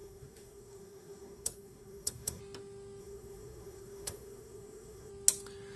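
A faint steady mid-pitched hum from the running amplifier test bench, with a handful of small, sharp clicks spread through it as the signal generator's controls are worked.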